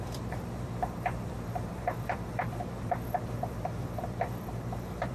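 Hand screwdriver driving a screw into a stainless steel panic bar's mounting: an irregular run of small metallic clicks and ticks, thickest and loudest from about one and a half to three seconds in. A low steady hum sits underneath.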